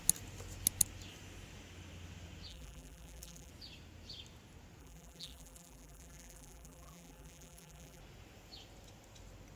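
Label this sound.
plastic wrapper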